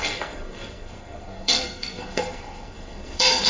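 A nonstick cookware set and its packaging being handled as it is unboxed: a handful of short knocks and rustles, with a louder pair near the end.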